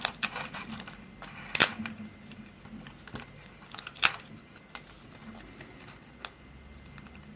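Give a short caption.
Crinkling and rustling of a small paper toy leaflet being unfolded and folded by hand, with scattered sharp clicks and taps throughout.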